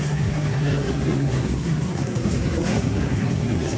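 Sport motorcycle engines running at low revs as the bikes roll slowly past close by, a steady low-pitched engine note.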